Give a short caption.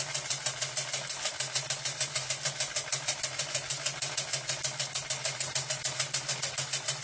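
Usha sewing machine stitching.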